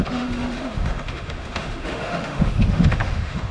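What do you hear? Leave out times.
An aluminium canoe being paddled: scattered knocks and clicks of the paddle against the hull and water, over a low rumble.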